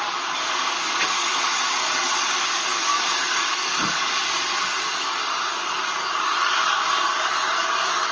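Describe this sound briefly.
Steam locomotive venting steam.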